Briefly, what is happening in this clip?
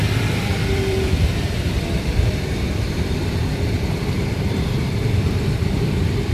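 Road traffic on a town street.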